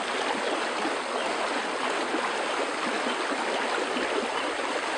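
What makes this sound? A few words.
creek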